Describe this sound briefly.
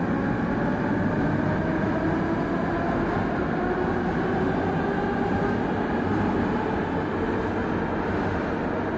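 Moscow Metro train pulling out of the platform.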